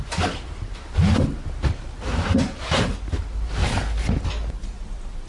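Handling noise from a camera being carried and set down: a string of knocks and rubbing bumps, the sharpest about four seconds in, then quieter.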